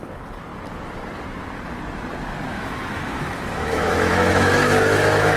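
A motor vehicle approaching and passing close by, its engine growing steadily louder to a peak about four and a half seconds in, then beginning to fade.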